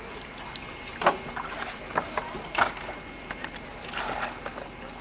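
Shallow water sloshing around a stand-up jet ski as it is handled, with a few sharp knocks against its hull and a brief swell of splashing near the end. No engine is running.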